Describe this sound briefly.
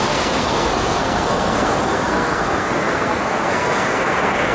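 Sea surf breaking offshore and washing up a flat sandy beach.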